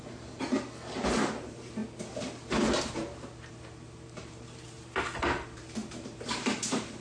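Knocks and clatter of low kitchen cupboards and drawers being rummaged through and things set down on the counter, a handful of separate knocks with the loudest about two and a half seconds in.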